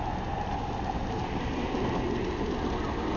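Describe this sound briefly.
Steady rumble of longboard wheels rolling over pavement at speed.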